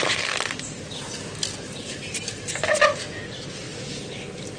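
Coarse rock salt scooped by hand from a plastic basin and scattered into an earthenware jar, the grains rustling and ticking, with one sharp knock about three seconds in.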